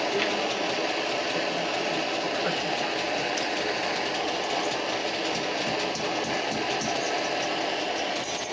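Handheld gas torch burning with a steady hiss, its flame held on a copper blank to anneal and fire paint it.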